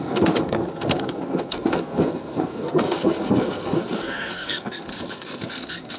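Yacht sheet winch being cranked with a handle to trim in the genoa after a tack, its pawls clicking in quick repeated runs, with a high squeal coming in about halfway through.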